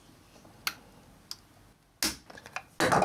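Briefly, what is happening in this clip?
Scattered sharp clicks and snaps from a UGREEN 20W USB-C charger's plastic case being squeezed in pliers and pried open with a screwdriver.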